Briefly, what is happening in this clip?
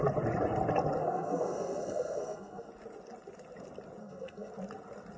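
Underwater ambience picked up by a submerged camera on a reef.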